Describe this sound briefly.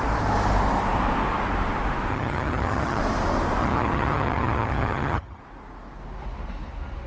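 City transport noise.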